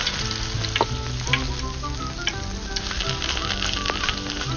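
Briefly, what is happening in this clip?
Food frying in a miniature pan, a steady sizzle with crackles.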